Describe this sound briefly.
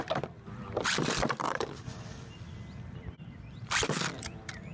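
Metal Fight Beyblade spinning tops (Galaxy Pegasus W105R2F and Sol Blaze V145AS) clacking against each other and the hard plastic BB-10 stadium.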